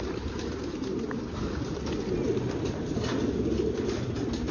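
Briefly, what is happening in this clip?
A flock of domestic pigeons cooing together in a dense, continuous murmur, with scattered sharp clicks.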